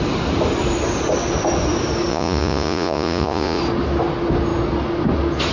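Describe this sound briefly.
MEMU electric train running, heard from an open carriage doorway: wheels clattering over rail joints and points, with wheel squeal on the curving track. The clatter is densest for the first two-thirds.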